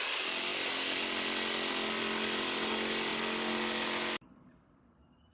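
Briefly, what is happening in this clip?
Jigsaw cutting a hole through the fiberglass floor of a sailboat's anchor locker.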